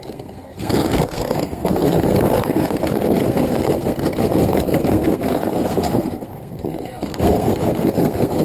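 Kingsford charcoal briquettes poured from their paper bag onto a grill's bed of ashy coals, a dense rattling clatter mixed with paper rustling. The fire is being topped up with fresh fuel. It comes in two pours, with a short break about six and a half seconds in.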